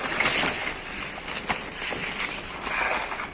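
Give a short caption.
Plastic and paper packaging being crinkled and torn open by hand.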